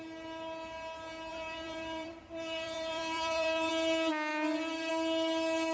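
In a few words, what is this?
passing train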